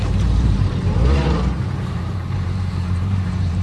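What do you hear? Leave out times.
Loaded dump truck's diesel engine running at low revs as the truck reverses slowly, a steady low rumble throughout.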